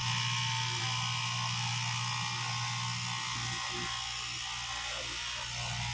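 Electric straight-knife cloth cutting machine running with a steady buzz as its reciprocating blade cuts through a stack of fabric layers; the sound starts abruptly at the very beginning.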